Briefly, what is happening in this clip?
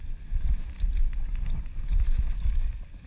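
Mountain bike rolling fast down a loose gravel trail: tyres crunching over stones and the bike rattling, under a constant rumble of wind buffeting the action camera's microphone.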